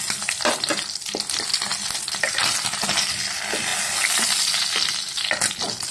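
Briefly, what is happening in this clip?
Fried fish steaks and hot oil sizzling in a nonstick pan, a steady hiss, as a wooden spatula lifts the pieces out, knocking and scraping against the pan a number of times.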